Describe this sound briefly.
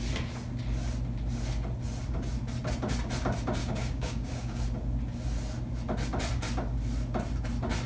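Paintbrush strokes on a stretched canvas: a string of short, irregular, scratchy dabs and brushes.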